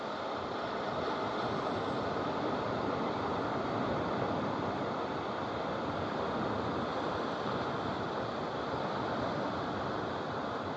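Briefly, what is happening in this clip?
Steady, even rush of small surf washing onto a sandy beach, mixed with wind noise on the microphone.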